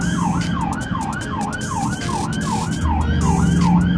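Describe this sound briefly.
SAMU ambulance siren on a fast yelp.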